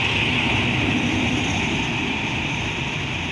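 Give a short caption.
Diesel locomotive engine running as the locomotive moves slowly along the platform.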